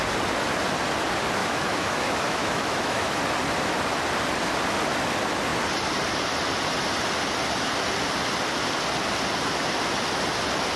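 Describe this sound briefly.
Rushing white water of an underground cave stream pouring over rocks, a steady, even rush.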